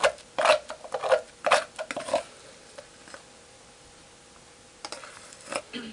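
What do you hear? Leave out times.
A pot of kare-kare simmering with a soft, steady bubbling hiss.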